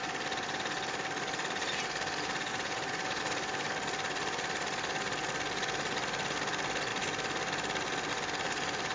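8mm film projector running: a fast, even mechanical clatter from the film advance, with a steady whine.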